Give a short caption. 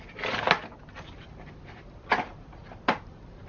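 A black cardboard flip-top jewelry box being opened and handled: paper-like rustling with two sharp clicks and taps of the lid and flaps.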